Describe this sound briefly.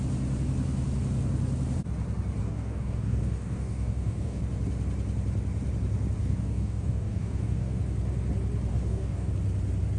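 Boat engine running steadily under way, a low drone heard from on board.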